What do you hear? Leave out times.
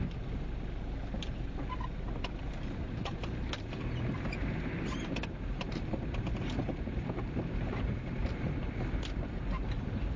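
Inside a slowly moving car: steady engine and tyre rumble.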